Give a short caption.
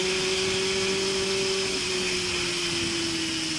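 Suzuki Katana motorcycle's inline-four engine running through a loud Super Combat aftermarket muffler while riding.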